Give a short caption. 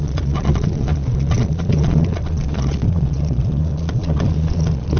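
Inside a car driving on an unpaved gravel and volcanic-cinder road: a steady low rumble of engine and tyres, with frequent sharp ticks of loose stones against the tyres and underbody.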